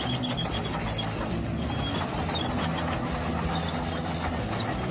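Komatsu D65P crawler bulldozer's diesel engine running under load as it pushes soil, with high squeals from its steel tracks coming and going.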